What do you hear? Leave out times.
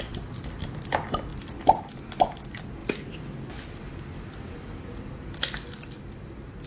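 Thick hot sauce squeezed from a plastic squeeze bottle into a plastic tub.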